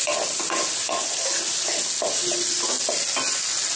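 Green chilli pieces sizzling in hot mustard oil in a metal kadhai, with a flat spatula scraping against the pan as they are stirred, two or three strokes a second. The chillies are being cooked until they go soft for pickle.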